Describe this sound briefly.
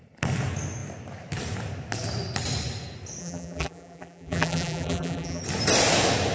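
Basketball bouncing and thudding on a hardwood gym floor, the impacts echoing through the large hall, with short high squeaks between them.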